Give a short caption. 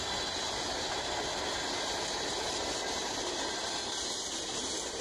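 Train cars rolling past close by: steady rumble and clatter of steel wheels on the rails, with a high-pitched wheel squeal running through it.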